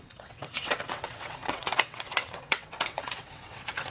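A cardboard Funko Pop box with a clear plastic window being handled and opened: irregular crackles, clicks and taps of cardboard and plastic.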